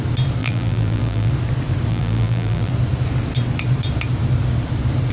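Small sharp metallic clicks from a handheld metal-bodied red laser pointer being worked: two about half a second in, then four in quick succession around three and a half seconds in, over a steady low hum.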